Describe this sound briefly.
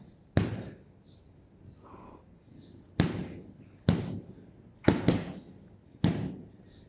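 Boxing gloves punching a hanging heavy bag.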